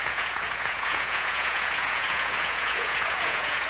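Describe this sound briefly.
Nightclub audience applauding steadily for a guest introduced from the stage, on an old live recording with a low hum underneath.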